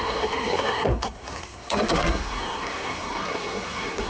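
Electric power window motor in a 1949 Dodge Power Wagon's door, running the glass with a steady whine. It stops with a thunk about a second in, then starts again with another thunk near two seconds and runs on, its pitch rising slightly.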